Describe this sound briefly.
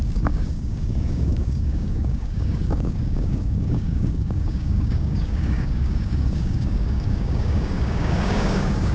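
Wind buffeting the microphone of a bicycle-mounted camera as the bike rides along: a loud, steady low rumble.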